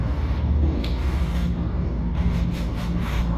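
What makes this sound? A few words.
slurping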